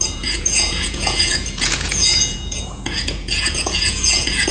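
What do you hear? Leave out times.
A utensil clinking against a bowl in quick, irregular strokes while stirring a seasoned mixture.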